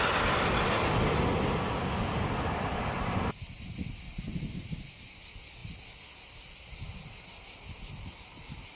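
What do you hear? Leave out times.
A freight train of tank wagons rolls past with a loud rumble and clatter that fades.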